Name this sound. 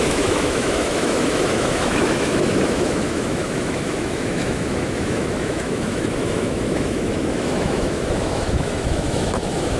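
ocean waves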